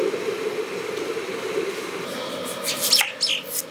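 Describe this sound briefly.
Kitchen knife cutting through a whole onion on a wooden chopping board.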